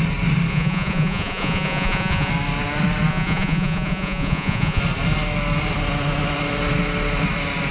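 Racing kart engine heard onboard, running at high revs under acceleration, its pitch climbing, easing briefly past the middle, then climbing again.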